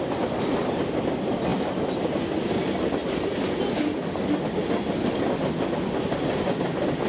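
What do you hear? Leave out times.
A freight train's cars, mostly covered hoppers, rolling past close by at steady speed: a loud, even rumble and clatter of steel wheels on rail that does not let up.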